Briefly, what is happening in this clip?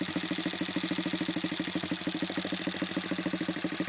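Honda motorcycle engine idling through an Over Racing GP Performance aftermarket silencer, with short throttle blips.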